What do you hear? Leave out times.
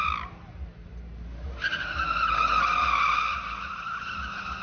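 A car drifting, its tyres squealing in long wavering skids over the low rumble of the engine.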